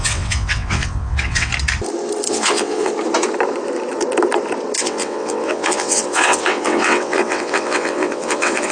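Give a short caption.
Metal parts clicking, clinking and tapping by hand as a steel clamp holder is screwed onto a cordless beading machine and the machine is clamped to a scaffold tube.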